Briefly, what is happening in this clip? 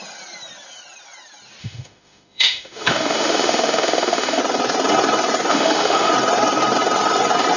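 An electric drill in a wooden drill stand runs down, its whine falling in pitch until it fades out.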